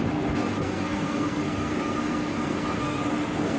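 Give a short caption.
Jumbo-roll toilet paper cutting machine running steadily: a continuous mechanical drone with a constant tone over a dense rumble.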